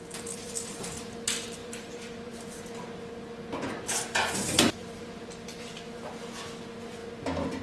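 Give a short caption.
Scattered knocks, clatter and scrapes of metal parts and tools being handled in a bare steel car body shell, over a steady faint hum.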